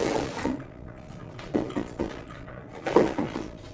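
Cardboard shipping box being handled: flaps and paper rustling and scraping in three short bursts as a wrapped item is lifted out.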